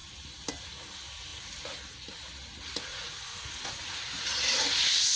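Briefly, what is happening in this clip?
Marinated chicken pieces frying in hot oil and spice paste in a metal wok (kadai), stirred and turned with a metal spoon.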